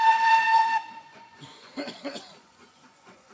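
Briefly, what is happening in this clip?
Steam locomotive whistle.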